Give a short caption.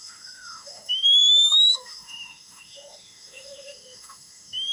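Male oriental magpie-robin singing.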